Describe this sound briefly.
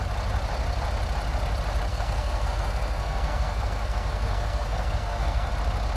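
Heavy diesel truck engines working under load in a tug-of-war between a KrAZ army truck and a KAMAZ dump truck.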